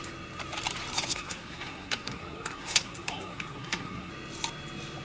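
Stainless steel camping cups clinking lightly as they are hung one by one by their wire handles on the rim of a plastic storage box: several short, scattered clicks over a steady low hum.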